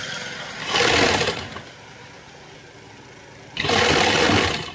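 Sewing machine stitching through cloth in two short runs, one about a second in lasting about half a second, and a longer one of about a second near the end.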